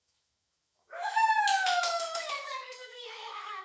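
A woman's long, high-pitched drawn-out exclamation, sliding down in pitch, with a quick run of hand claps early in it: excited praise for a dog.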